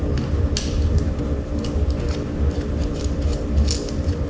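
Light metallic clicks and taps, a few a second and unevenly spaced, as nuts and a wrench are worked onto the mounting studs of a diesel injection pump, over a steady low hum.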